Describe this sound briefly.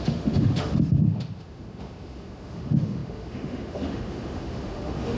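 Low room rumble with a few muffled bumps and rustles.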